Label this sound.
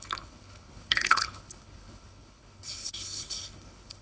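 pouring liquid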